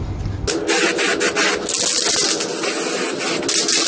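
Aerosol spray-paint can spraying in short hissing bursts, the longest about two seconds in.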